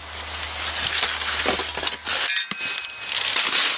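Steel seat-extender brackets clinking and knocking as they are lifted out of a cardboard box and set down on the ground, with some rustling between the knocks.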